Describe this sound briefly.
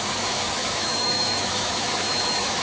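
Electric balloon pump switching on.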